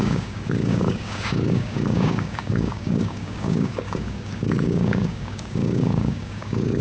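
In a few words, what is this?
raccoon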